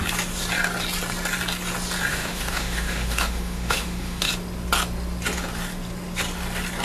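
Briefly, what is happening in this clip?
A wooden spoon stirring and scraping a thick sugar, milk, margarine and cocoa mixture in a stainless steel saucepan, with scattered light knocks of the spoon against the pan. A steady low hum runs underneath.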